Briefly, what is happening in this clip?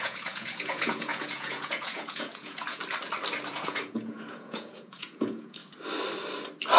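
Bathroom sink tap running and water splashing as the face is rinsed after a wet shave.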